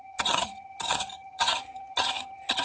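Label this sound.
pick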